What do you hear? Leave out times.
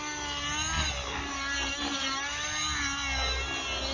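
Nitro RC helicopter's O.S. 55 HZ two-stroke glow engine with a tuned pipe running at flying speed during aerobatics. Its whine rises and falls in pitch as the helicopter manoeuvres and the load changes.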